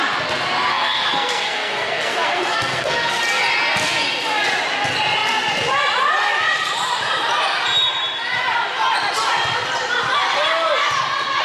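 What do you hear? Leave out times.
Indoor volleyball rally: the ball struck again and again in serves, passes and hits, over a steady mix of players calling out and spectators talking, in a large gym.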